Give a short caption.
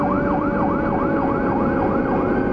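Fire engine's siren sounding while the truck drives.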